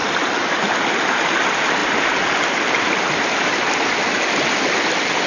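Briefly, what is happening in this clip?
Shallow, rocky river rushing over stones in small rapids.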